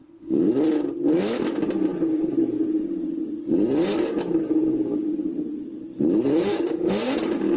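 VW Golf VR6 24v 2.8-litre engine heard through a custom Powerflow stainless steel non-resonated exhaust with a 100-cell sports cat, idling and revved in three throttle blips about three seconds apart, dropping back to idle between them.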